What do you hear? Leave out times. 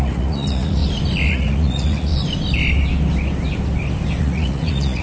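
Small birds chirping on and off over a steady low hum of city background noise.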